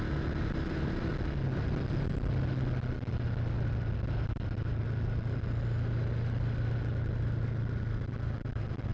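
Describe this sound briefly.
Motorcycle engine running steadily while riding on a smooth paved road, under a steady rush of wind and road noise.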